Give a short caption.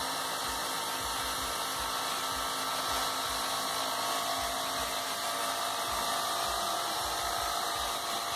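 Graco Magnum LTS 15 airless paint sprayer running steadily in prime mode, its electric motor and piston pump humming with a regular low pulsing as it purges paint back into the bucket through the prime tube.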